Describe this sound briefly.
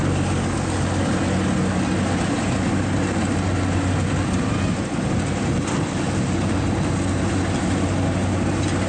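Kubota DC70 Plus combine harvester's diesel engine and harvesting machinery running steadily while it cuts rice: a loud, even drone with a deep hum underneath.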